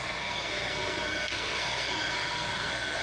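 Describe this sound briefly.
Electric blender motor running steadily, puréeing a liquid mixture of chicken livers, eggs, cream and port wine, with a steady whine and a few light clicks.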